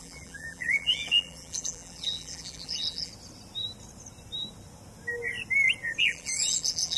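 A songbird singing a fast, varied run of short rising and falling whistles and twitters, densest about half a second in and again from the middle to the end, where it cuts off suddenly.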